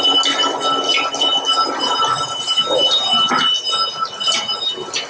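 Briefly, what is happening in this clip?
Mullu murungai leaf vadai batter deep-frying in hot oil in a steel kadai: steady sizzling and crackling.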